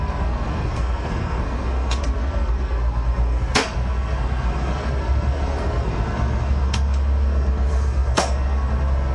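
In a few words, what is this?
air rifle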